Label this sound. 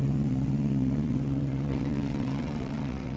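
car engine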